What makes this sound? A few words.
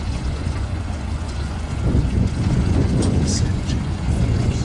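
boat engine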